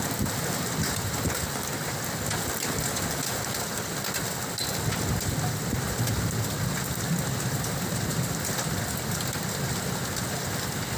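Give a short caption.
Heavy rain pouring down, with close drops striking a surface as a dense stream of sharp ticks. A low rumble swells and fades at times underneath.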